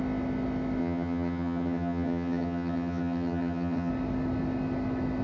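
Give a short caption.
Cabin noise of an Airbus A330-200 in flight, heard at a window seat beside the wing: the steady sound of its Pratt & Whitney PW4000 turbofan engines and the airflow, with a strong steady low hum and fainter higher tones running through it.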